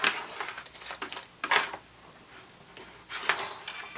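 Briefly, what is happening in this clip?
A few faint, brief rubbing and handling noises as a cotton swab wipes parts of a VCR's tape transport mechanism.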